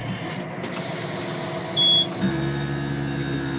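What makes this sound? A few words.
vehicle engine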